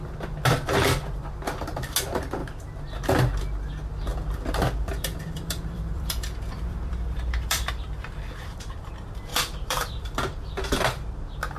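Irregular plastic and metal clicks and knocks as a PC's metal drive cage is lifted out and a hard drive in a green plastic tool-less caddy is unclipped and pulled free. The sharpest knocks come about a second in and again late on.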